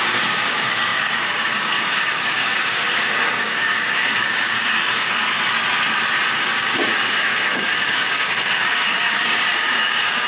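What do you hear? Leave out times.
Model railway goods train of open wagons running on the track, a steady mechanical rattle and whirr with a few light clicks of wheels over rail joints.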